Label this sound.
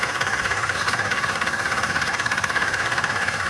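film projector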